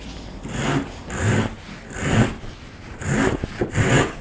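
Japanese replaceable-blade hand saw crosscutting a clamped piece of 2×4 lumber, its blade guided flat along a board jig. Regular sawing strokes, about one a second, each a scratchy rush of teeth through the wood.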